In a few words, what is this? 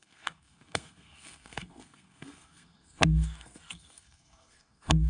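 axe chopping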